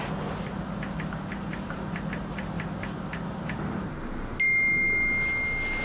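Smartphone keyboard ticking as a message is typed, about four taps a second, then a single bright notification chime on a phone about four seconds in, holding one pitch and slowly fading.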